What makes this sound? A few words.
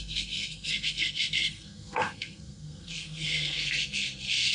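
paintbrush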